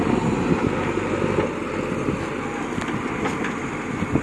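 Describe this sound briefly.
JCB 3DX backhoe loader's diesel engine running steadily as the machine drives slowly across rough ground.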